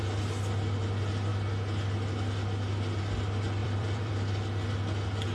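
Steady low hum under faint, even room noise.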